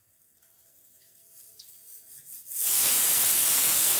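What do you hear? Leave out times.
Pressure cooker whistling on the gas stove: a brief sputter of steam builds up.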